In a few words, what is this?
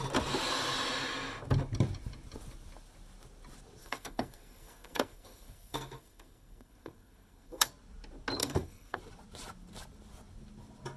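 sewing machine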